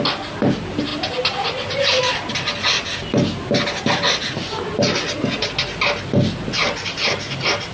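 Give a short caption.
Marker pen writing on paper: faint, uneven scratches of the tip across the sheet, with sharper taps as strokes start and end.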